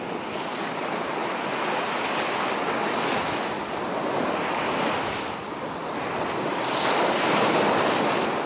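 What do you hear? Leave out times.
Sea waves washing onto a sandy beach, with wind.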